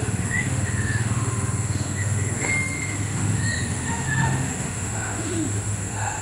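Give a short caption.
Outdoor ambience with scattered short bird chirps and whistled calls, over a steady high-pitched whine and a low hum.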